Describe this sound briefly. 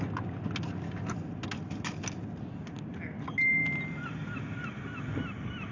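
Road and engine noise inside a moving car, with scattered light clicks.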